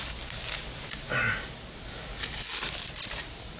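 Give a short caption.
Digging by hand in hard-packed dirt around a buried glass bottle: irregular scrapes and crumbling soil with scattered sharp clicks.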